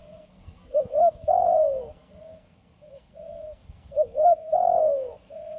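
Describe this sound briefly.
Spotted dove cooing, repeated phrases of low coos.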